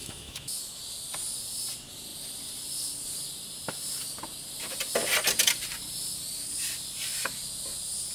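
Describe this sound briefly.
A steady, high, pulsing insect chorus.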